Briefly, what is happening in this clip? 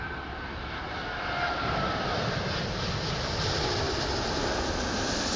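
Airbus A380 on final approach with gear down, passing low overhead.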